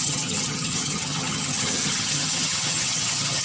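Tabletop wet grinder running: its steel drum turning against the grinding roller, with a steady motor hum.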